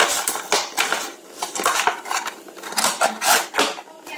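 Cardboard toy box being handled and opened by hand: irregular rustles and scrapes of the cardboard and its plastic window, with a few sharp light knocks.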